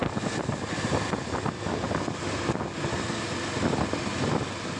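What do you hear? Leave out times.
Steady wind rushing over the microphone of a Yezdi Adventure motorcycle ridden at about 50–80 km/h on a wet road, with engine and tyre noise blended underneath.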